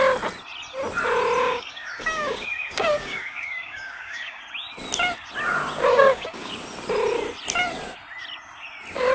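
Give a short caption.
Domestic cat meows, one after another, many rising and falling in pitch, standing in for the characters' spoken dialogue.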